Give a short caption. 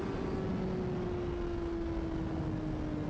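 BMW S1000RR inline-four engine at speed, heard from the rider's seat over continuous wind rush.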